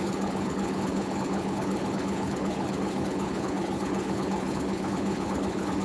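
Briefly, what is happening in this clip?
Machinery running steadily: a constant hum with a fast, even clatter over it.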